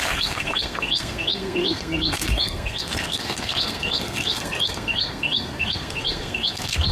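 A small bird repeating a short, high rising chirp over and over, about three a second, with a few brief wet slaps and splashes from fish flapping in the net on the mud.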